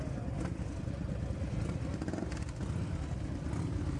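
Several cruiser and chopper motorcycles idling together in a line: a loud, steady, low rumble.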